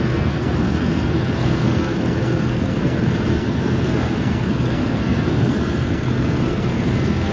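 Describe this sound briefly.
Heavy diesel engines of a tracked road paver and the dump truck feeding it, running steadily with a low, even drone.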